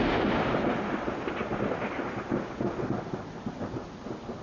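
Thunder clap: a sudden loud crack at the start that rumbles with irregular crackles and slowly fades over the following seconds.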